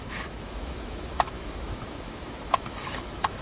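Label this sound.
handling noise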